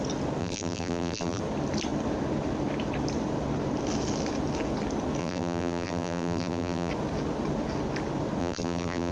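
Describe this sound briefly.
Close-miked chewing of a crispy breaded chicken nugget.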